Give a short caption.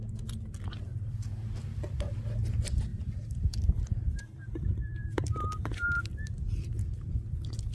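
Low rumble of wind buffeting a phone microphone, with scattered handling clicks.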